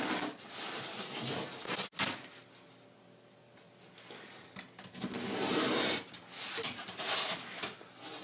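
Utility knife blade drawn along a steel ruler, slicing all the way through a sheet of foam: scratchy rasping strokes in two spells with a pause between, and a sharp knock about one and a half seconds in.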